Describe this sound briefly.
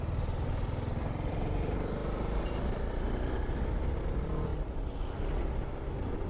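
TVS Apache RR310's single-cylinder engine running at road speed under a heavy wind rumble on the bike-mounted camera's microphone.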